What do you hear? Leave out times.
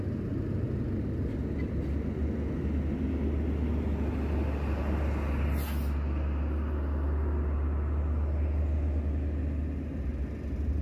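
Heavy diesel truck engines running.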